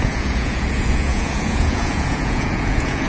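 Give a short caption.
City street traffic: cars driving past with a steady low rumble of engines and tyres on the road, swelling as vehicles pass.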